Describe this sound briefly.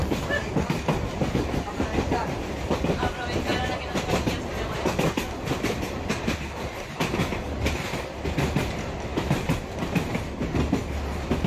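Wooden train running along the track: a steady rumble with a dense clatter of wheels over the rail joints and carriages rattling.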